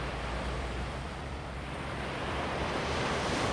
Tamsui District, New Taipei City, Taiwan - Sound of the waves
On the beach, Sound of the waves
Zoom H2n MS+XY
5 January 2017